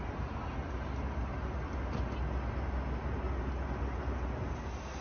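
Steady in-flight cabin noise of a Boeing 737 MAX 8: a low rumble of engines and airflow under an even hiss, with one light click about two seconds in.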